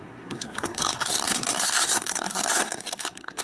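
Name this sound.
foil wrapper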